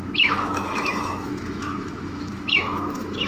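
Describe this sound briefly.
Budgerigars chirping and chattering in short high notes.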